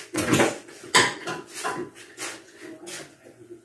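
A spoon working sticky pink marshmallow rice-cereal mixture in a tray: five or six short, irregular scrapes and clicks.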